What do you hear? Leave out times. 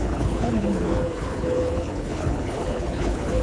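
Outdoor street ambience: a low steady rumble with faint voices of passersby talking in the distance.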